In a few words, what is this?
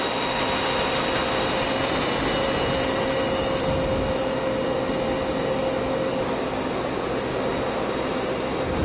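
crane truck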